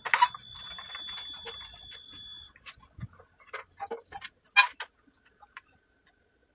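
Scattered clicks and taps of hands handling and pressing on a Samsung soundbar's plastic back panel, the loudest near the start and a cluster about three and a half to four and a half seconds in. A faint thin high tone holds for about two seconds near the start.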